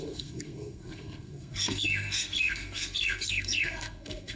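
A small bird calling: a quick run of high, falling chirps starting about two seconds in and lasting about two seconds. A few sharp clicks come from a knife cutting raw turnip by hand.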